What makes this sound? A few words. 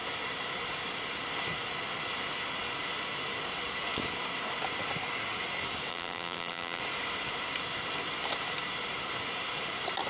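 hiss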